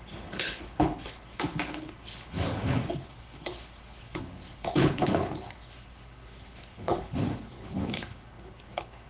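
Irregular handling noises of slime and a plastic bag on a wooden tabletop, with several sharp snaps; the loudest come about half a second in and about five seconds in.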